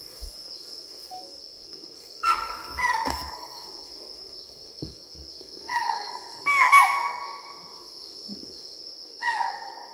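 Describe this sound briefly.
Wild animal calls.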